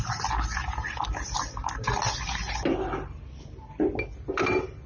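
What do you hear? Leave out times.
Metal spoon stirring a runny egg and onion mixture in a stainless steel bowl, with rapid clinks and scrapes against the bowl's side.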